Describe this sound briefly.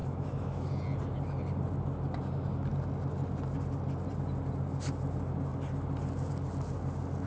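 Steady low engine hum of a Braunschweig-class corvette under way.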